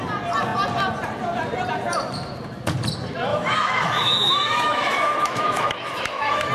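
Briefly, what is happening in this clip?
Indoor volleyball rally in a gymnasium.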